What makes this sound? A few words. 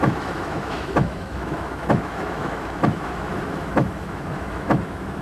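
windshield wiper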